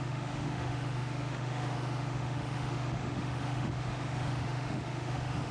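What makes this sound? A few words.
engine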